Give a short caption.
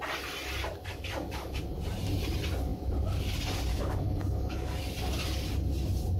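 A damp sponge rubbed over ceramic wall tiles and their grout joints in repeated wiping strokes, with short pauses between them, cleaning excess grout off the tile faces.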